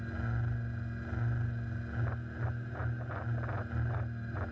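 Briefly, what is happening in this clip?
Quadcopter's electric motors and propellers running in flight, heard from the onboard camera: a steady high whine over a strong low hum, with frequent short crackles throughout.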